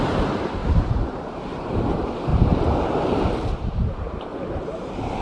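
Ocean surf washing up the beach, with wind buffeting the microphone in low rumbles. The wash swells and ebbs, easing about two-thirds through and building again near the end.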